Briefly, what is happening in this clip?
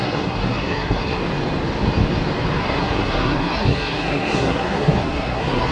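Twin-engine jet airliner (Boeing 757) engines running steadily with a faint whine as it comes in on approach and lands.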